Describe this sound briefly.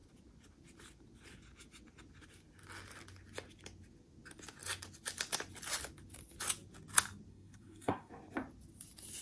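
Small cardboard keycap boxes being handled and opened: a paper sleeve slid off a rigid box, with light taps, scrapes and paper rustling.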